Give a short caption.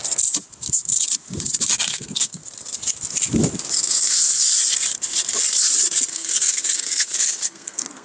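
Clear protective plastic film being peeled and crinkled off a new van's interior trim: long stretches of loud, crackling hiss with sharp clicks, broken by a few short pauses between pulls.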